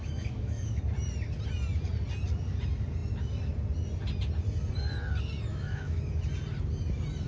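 A flock of gulls calling over and over, many short squawking calls overlapping as they circle for food held out by hand, over a steady low rumble.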